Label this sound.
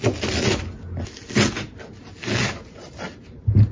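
kitchen sounds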